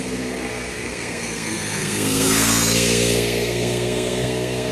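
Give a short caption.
A motor vehicle passing close by.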